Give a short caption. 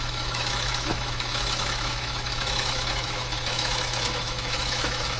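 3D-printed mini Thunderbolt tornado siren under test. Its motor and blower run with a steady mechanical whir.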